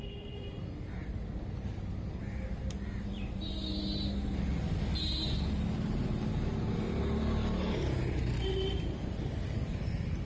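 Road traffic going by: a steady rumble of vehicle engines, with one vehicle swelling and fading about seven and a half seconds in. A sharp click comes about three seconds in, and short high-pitched tones sound around three and a half to five and a half seconds in.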